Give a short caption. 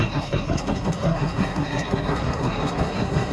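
150 Case steam traction engine pulling a 44-bottom plow, its exhaust chuffing in a rapid, steady beat.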